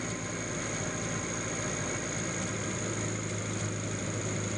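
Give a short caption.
Volkswagen Caribe 1.6's carbureted four-cylinder engine running at a fast idle: the carburetor needs adjusting and the idle sits too high.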